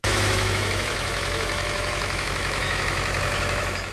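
Tractor engine running steadily while pulling a seed drill through tilled soil. It cuts in suddenly about a third of half a second in, after a brief near-quiet moment.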